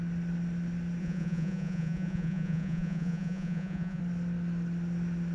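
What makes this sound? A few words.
outboard motor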